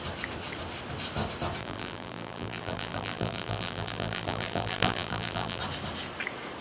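Fingertip rubbing and pressing on drawing paper laid over a thin layer of ink on plexiglass, in irregular scratchy strokes. The pressure transfers ink onto the back of the paper in an ink transfer drawing.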